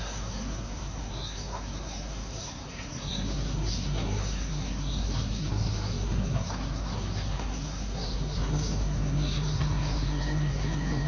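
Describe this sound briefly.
Steady low hum with a thin, steady high whine above it, and small birds chirping again and again in the background.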